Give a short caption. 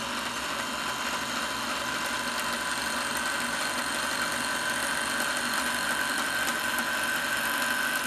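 Milling machine spindle running a cutter into a wooden pool cue, cutting the points.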